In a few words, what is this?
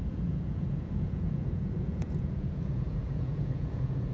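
air blower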